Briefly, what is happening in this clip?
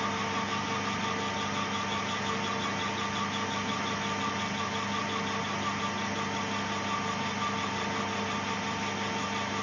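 Metal lathe running steadily, its chuck spinning, while a brass bar is turned down with a lathe tool.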